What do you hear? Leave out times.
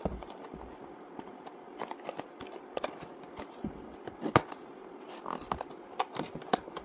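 Cardboard box handled and opened: scattered taps and rustles.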